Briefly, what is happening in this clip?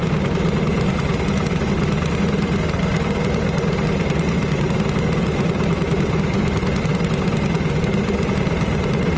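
Racing kart engines idling steadily while the karts sit in line, a loud even drone.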